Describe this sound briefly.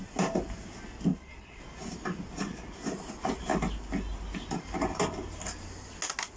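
Scattered clicks and metallic knocks as a microwave oven's sheet-metal outer casing is unscrewed and handled.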